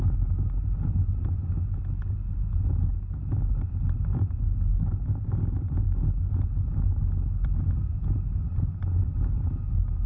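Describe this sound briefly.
Vehicle tyres rolling over a rough dirt road, picked up by a camera on the front bumper: a heavy low rumble with scattered ticks of grit and stones.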